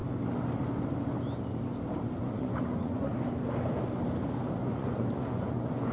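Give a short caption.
Steady low drone of a small coastal cargo ship's diesel engine under way, over a wash of wind on the microphone and moving water.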